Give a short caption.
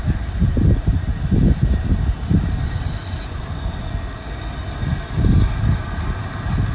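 Two steam locomotives, LMS Royal Scot 4-6-0 No. 46100 and BR Standard Britannia Pacific No. 70000, running slowly coupled together with no train. Their sound is a steady noisy rumble with irregular low surges, not an even beat.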